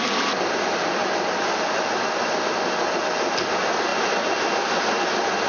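Loud, steady machinery noise with a clattering texture.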